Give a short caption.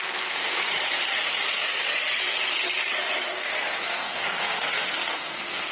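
Battery-powered Plarail toy trains running on plastic track.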